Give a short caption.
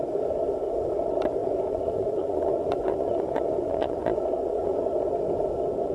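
Steady rushing noise of a road bicycle climbing slowly, tyre and riding noise picked up by a handlebar-mounted action camera.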